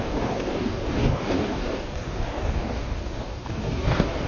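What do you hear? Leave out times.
Small sea waves washing and splashing over shoreline rocks, with wind buffeting the microphone.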